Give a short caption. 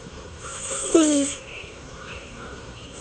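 Sleeping black-and-white cat snoring.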